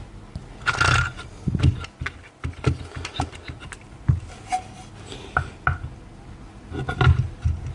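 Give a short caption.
Metal parts of a Ryobi ERT-1150V router being handled on a workbench: irregular clinks, taps and knocks as the motor armature and aluminium housing are moved and fitted together.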